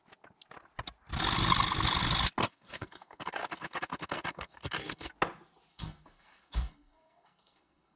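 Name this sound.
power tool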